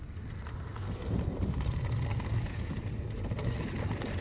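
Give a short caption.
Wind buffeting the camera microphone over tyres rolling on loose gravel, with the mountain bike's frame and parts rattling on the bumps of a fast downhill run.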